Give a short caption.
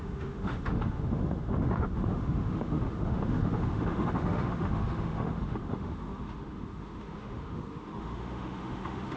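JCB 3DX backhoe loader's diesel engine working under load.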